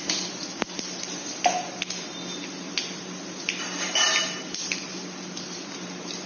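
Fenugreek and black mustard seeds sizzling in hot oil in a steel kadai, with scattered sharp pops and clicks as the seeds crackle, and a louder burst about four seconds in. A steady low hum underneath.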